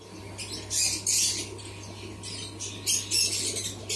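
Harsh bird squawks in short, irregular bursts, loudest about a second in and again around three seconds, over the steady low hum of an aquarium air pump.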